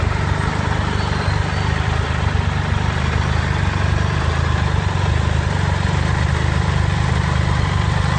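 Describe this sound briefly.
Triumph Trophy SE's 1215 cc three-cylinder engine idling steadily.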